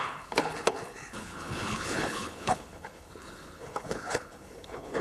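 Handling noise from a stripped flexible electrical cable being fed through a grommet into a wall-mounted starter box: scraping and rustling with several sharp knocks of the cable and hands against the box.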